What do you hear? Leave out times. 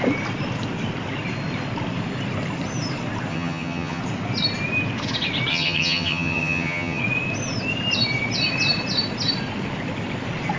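Small birds calling.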